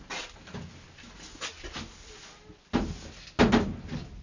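Light rustling and clicks, then two heavy knocks about three seconds in, half a second apart, from work at a fish-cleaning counter.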